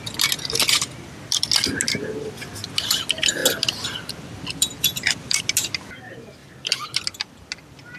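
A rock climber's metal gear, carabiners and quickdraws, clinking and rattling on the harness, mixed with scrapes of hands and shoes on the rock, in irregular clusters that thin out near the end.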